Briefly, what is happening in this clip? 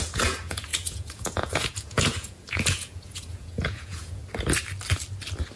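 Sticky foam slime being pulled and popped out of a plastic heart-shaped ice cube tray and kneaded by hand.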